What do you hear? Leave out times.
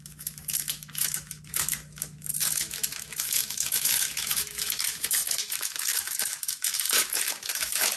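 Foil wrapper of a Pokémon Lost Origin booster pack crinkling as the pack is torn open. A few scattered rustles and clicks first.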